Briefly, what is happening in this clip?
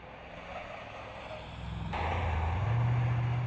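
Jeep Grand Cherokee engine accelerating hard through the gears, its pitch climbing and dropping back at each shift, across several edited shots.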